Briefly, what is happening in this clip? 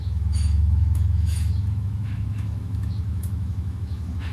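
Light clicks and taps of a small hand screwdriver and a screw against a laptop's bottom case as the last screw is backed out and lifted away, over a steady low hum.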